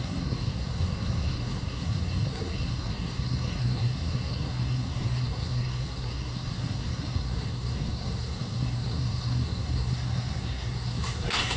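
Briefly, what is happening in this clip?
Golf iron striking balls off a driving-range mat, heard as sharp single clicks.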